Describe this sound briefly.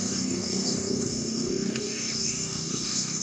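Insects chirring in a steady, high, fast-pulsing chorus.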